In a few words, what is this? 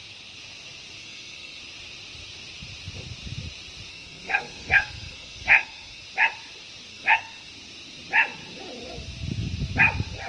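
dog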